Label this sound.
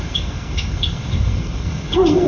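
rooster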